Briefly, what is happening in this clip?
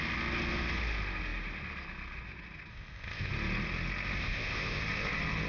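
Propeller engine of a light single-engine airplane running from inside the cockpit while it taxis.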